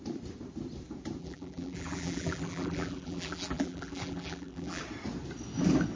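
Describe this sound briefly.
Milking parlour equipment running: a steady mechanical hum from the milking system, with repeated clanks and knocks as metal milking clusters are handled and attached.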